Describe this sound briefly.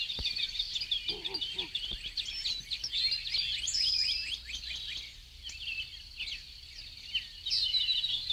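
A chorus of birds chirping and twittering, fading in from silence, with a thin steady high note running beneath the calls.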